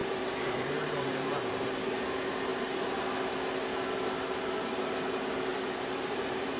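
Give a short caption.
Deep hole drilling machine running with a steady mechanical hum, two steady tones held over an even noise.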